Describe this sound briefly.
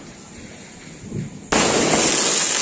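Aerial firework shells bursting overhead.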